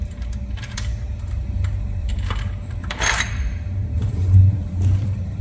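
Hand tools and metal engine parts clicking and clinking during engine teardown, with one loud ringing metal clink about three seconds in.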